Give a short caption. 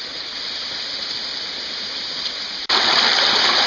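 Water of a small creek running and splashing over rocks in little cascades, a steady rush.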